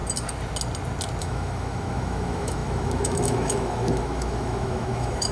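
Scattered metallic clicks and clinks of crescent wrenches on a catch can's hose fittings as they are loosened, turned to orient them, and tightened to seal, over a steady low hum.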